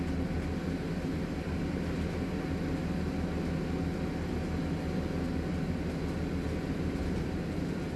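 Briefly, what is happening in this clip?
Scania CityWide city bus under way, heard from inside the passenger saloon.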